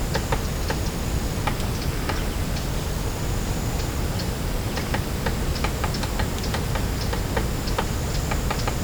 Soundscapes > Nature
woodpecker et alt
Soundscape of dawn in a rural landscape. You can hear: turtledoves, pheasants, magpies, grey crows, sparrows and several other unidentified birds. In the background, there is the chirping of crickets and the sound of cars in the distance or passing on a gravel road near the house. In particular, in this recording, you can hear the sound of a woodpecker repeatedly tapping on the bark of a tree not far from the recording point.
ambience, birds, dawn, field-recording, freesound20, italy, nature, outdoor, summer